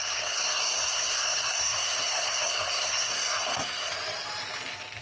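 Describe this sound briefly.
Option-O Lagom Mini grinder with 48 mm Moonshine burrs grinding a 20 g espresso dose: a steady motor whine over the gritty noise of beans being ground.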